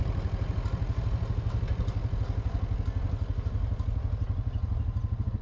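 Small vintage tractor's engine running steadily, with an even, rapid low exhaust beat.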